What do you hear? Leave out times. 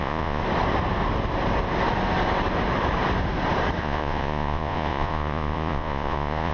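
Wind rushing over the camera microphone on a moving Honda CBR600RR, with the sport bike's inline-four engine faintly under it, rising in pitch a few times as it pulls.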